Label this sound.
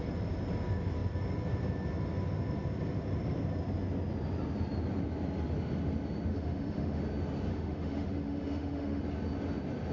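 diesel locomotive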